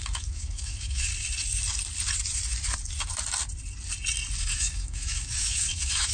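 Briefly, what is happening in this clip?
A small screwdriver backs screws out of a metal model car body shell, with stretches of fast, scratchy clicking. Nitrile-gloved hands rustle and rub against the shell.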